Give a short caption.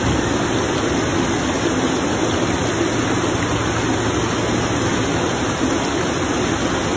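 Steady rush and patter of water in grouper fingerling nursery tanks: water running through the circulation pipes and splashing on the agitated tank surfaces.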